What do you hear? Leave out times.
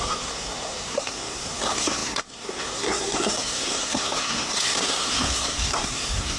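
Raw broiler chicken pieces sizzling as they fry in hot oil and onion-tomato masala in a metal pan.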